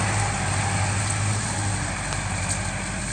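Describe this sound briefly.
Kubota L5018 tractor's diesel engine running steadily while working.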